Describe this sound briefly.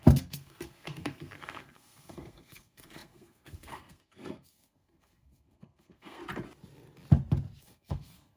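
Unboxing handling noise: cardboard packaging and paper sliding and rustling. A few sharp knocks come as the box and the leather-covered storage case are moved and set down.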